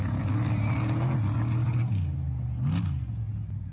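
Off-road race truck's engine running at a steady high note, with a brief rev about three seconds in.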